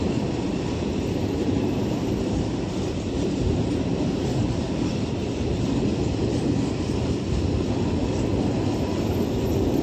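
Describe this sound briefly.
A freight train's high-sided open wagons rolling past close by: a steady rumble and rattle of steel wheels on the rails that holds at the same level throughout.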